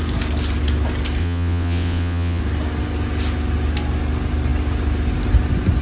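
Steady low motor hum with a few light clicks. Near the end come rustling and a couple of thumps as the woven plastic cover of a motorcycle crate is handled.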